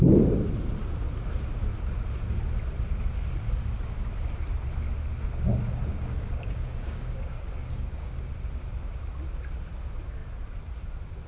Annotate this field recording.
ambience at the oder river on new year's day nearby an abandoned railway bridge, the city, the country & me: january 1, 2015